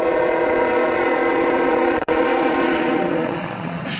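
Freight locomotive air horn sounding one long chord that cuts in sharply and fades out after about three and a half seconds, with a split-second break about two seconds in. The train's wheels rumble underneath, and a short hiss comes near the end.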